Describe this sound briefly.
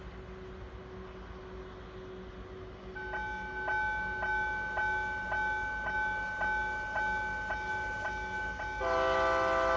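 GE ES44AC diesel locomotive approaching with its engine rumbling.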